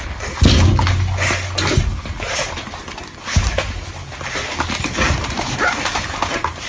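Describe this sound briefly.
A puppy scuffling at a mirror on a wooden floor: a run of clicks and knocks from paws and claws against the glass and floor.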